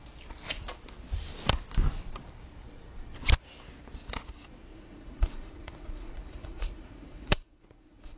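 Irregular sharp metallic clicks and taps on a wire dog crate, about a dozen, with a short lull near the end.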